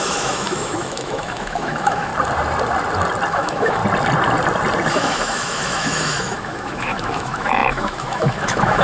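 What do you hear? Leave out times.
Muffled underwater rushing picked up by a diver's camera housing.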